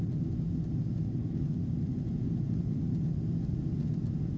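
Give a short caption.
Steady low rumble of an airliner's jet engines and airflow, heard inside the passenger cabin.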